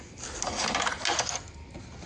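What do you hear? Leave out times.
Scattered clicks, knocks and rustling of hands and tools working at ceiling smoke detectors: heads twisted off their plastic bases and tester leads probed into the base terminals to check polarity.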